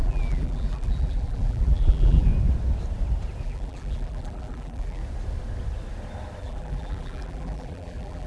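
Wind buffeting the microphone over a lake: a low rumble, strongest in the first three seconds and then easing off.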